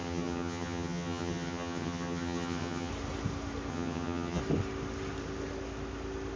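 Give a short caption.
Diesel engine of a Venice vaporetto (water bus) running with a steady hum.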